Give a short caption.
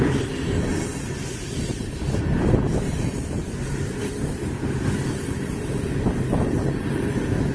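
Coal cars of a freight train rolling steadily past: a continuous rumble of steel wheels on rail, with clacks as the wheels cross rail joints.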